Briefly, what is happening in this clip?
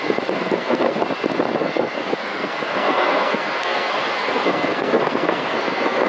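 The twin General Electric CF6-80E1 turbofans of an Airbus A330-300 running at takeoff thrust during the takeoff roll: a steady, continuous jet noise with a thin, steady whine above it.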